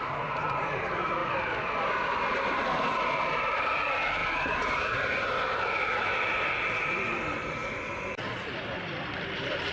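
OO gauge model train running past close by: a motor whine with wheel noise on the track that rises and falls as it passes, over the chatter of a crowd.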